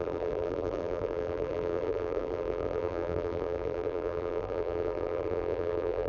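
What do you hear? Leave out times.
Vixen Aquablast 1215 vapor blast cabinet running: its nozzle sprays a mix of water, high-pressure air and glass bead onto a transmission axle stub.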